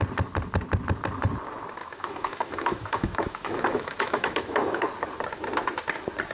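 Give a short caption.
Paintball markers firing.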